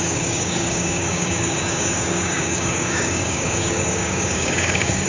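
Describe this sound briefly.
Distant Airbus A320 taxiing at low power.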